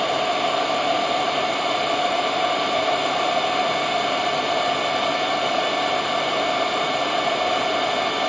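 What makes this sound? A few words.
heat gun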